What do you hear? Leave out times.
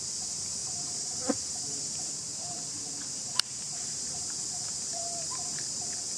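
A steady high-pitched insect drone, with a faint pulsing tone beneath it and scattered small clicks.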